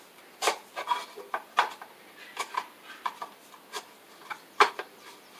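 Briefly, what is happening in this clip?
An electrical outlet box and its cable being handled and fitted together: a string of irregular clicks and knocks with some rubbing.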